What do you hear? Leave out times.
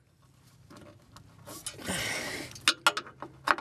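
Screwdriver prying and scraping at a rubber exhaust hanger bushing under a car.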